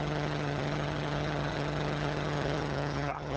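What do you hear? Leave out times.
Briggs & Stratton single-cylinder four-stroke engine on a walk-behind rotary lawnmower pull-started from cold on its first start after a service: a few quick strokes as it catches.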